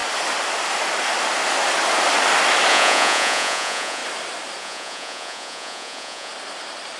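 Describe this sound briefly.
Small sea waves breaking and washing up a sand beach.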